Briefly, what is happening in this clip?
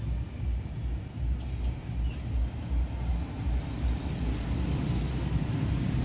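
Large coach buses' diesel engines running close by as they pull in, with motorbikes passing.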